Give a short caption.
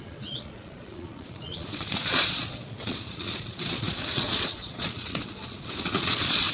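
A woven plastic sack of sesame seeds being handled and opened.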